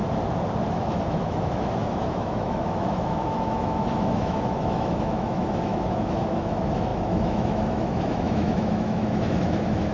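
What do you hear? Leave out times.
Scania single-deck bus under way, heard from inside the passenger saloon: steady engine and road noise.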